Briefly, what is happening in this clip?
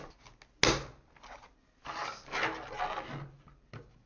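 Hard plastic bag dispenser handled and set down with light knocks and clicks, and double-sided tape pulled off its roll with its backing peeled away in noisy tearing stretches.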